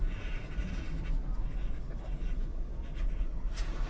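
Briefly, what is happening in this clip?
Pencil writing on a sheet of paper on a workbench, a run of short irregular scratches as figures are jotted down, over a steady low hum.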